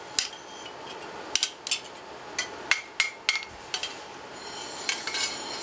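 Blacksmith's hand hammer striking a steel homi (Korean hand hoe) blank on an anvil: irregular sharp metallic strikes, some in quick pairs, each with a brief ring. Near the end a steady mechanical noise rises underneath.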